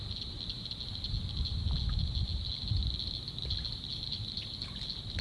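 Night chorus of crickets: a steady, high-pitched trill, with a faint low rumble underneath.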